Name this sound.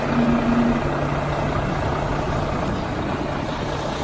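truck engine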